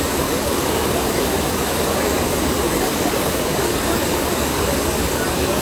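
Trevi Fountain's water cascading and splashing over the rocks into the basin: a steady, even rush of falling water.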